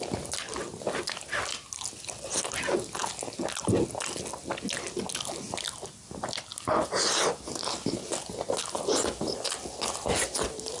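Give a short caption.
Close-miked chewing of sag bhat, leafy greens and rice eaten by hand, with many sharp wet mouth clicks, lip smacks and crunches in quick irregular succession.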